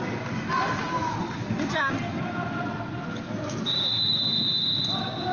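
A referee's whistle gives one steady, high blast of a little over a second, starting about three and a half seconds in, over scattered voices in the hall.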